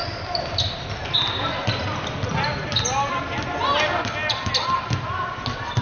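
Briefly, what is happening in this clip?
A basketball being dribbled and bouncing on a hardwood gym floor, a run of sharp knocks, with indistinct shouting and chatter from players and spectators.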